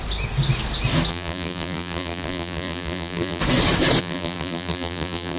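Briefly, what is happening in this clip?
Small hand saw cutting through a woody branch in quick back-and-forth strokes.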